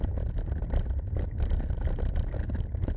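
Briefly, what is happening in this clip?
Wind buffeting an action camera's microphone on the move: a dense, fluttering low rumble that keeps up throughout.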